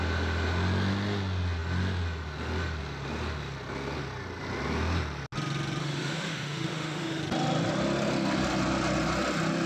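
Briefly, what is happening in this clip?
Vespa VXL 150 scooter's single-cylinder four-stroke engine running steadily at idle on its stand with a freshly replaced drive belt, its note shifting a couple of times.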